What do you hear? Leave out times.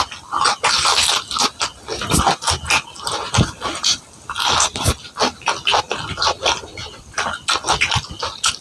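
Close chewing of mouthfuls of rice with chicken curry and dal, eaten by hand, with irregular crunches and clicks from the mouth throughout.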